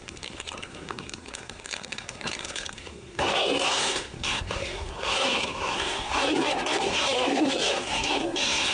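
Metal ladle stirring and scraping thick butter chicken gravy in a large iron kadai, in uneven strokes that start suddenly about three seconds in. Before that there are only faint clicks.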